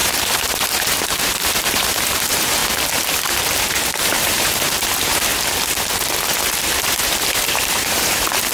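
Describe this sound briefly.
Rain falling on woodland leaves: a steady hiss of rainfall with many separate drops heard as short, sharp ticks.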